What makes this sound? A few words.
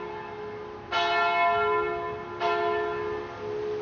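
church bell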